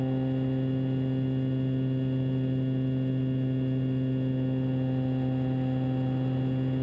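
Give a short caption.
Multiplex Mentor RC plane's electric motor and propeller running at a steady speed in flight, heard close up from a camera on the airframe, with a steady rush of air underneath.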